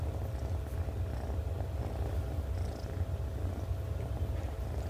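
Kitten purring steadily as a hand strokes it: a faint, continuous low rumble.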